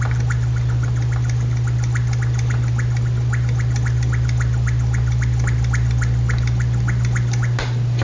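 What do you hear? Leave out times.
Steady low electrical mains hum with a faint high whine. Over it comes a fast run of small ticks and clicks.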